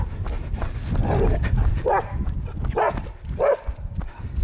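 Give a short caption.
Dog barking in several short, sharp barks, spaced irregularly, over a steady low rumble.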